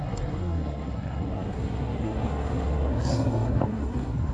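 A vehicle engine running with a steady low hum that drops lower about half a second in, under a constant rushing background.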